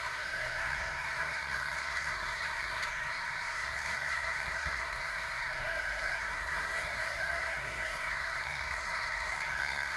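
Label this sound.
hair clipper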